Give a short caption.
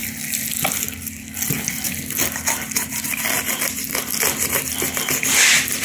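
Fillet knife cutting through the flesh of a large blue catfish as the fillet is peeled back off the ribs: irregular crackly cutting and tearing strokes, over a steady low hum.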